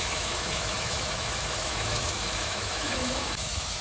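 Diced chicken frying in a pan in its sauce, a steady sizzle.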